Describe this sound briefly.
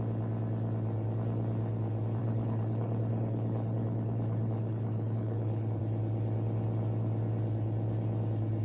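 Infiniti M37x's 3.7-litre V6, straight-piped with catless downpipes and no muffler or resonators, idling loud and steady at the tailpipes.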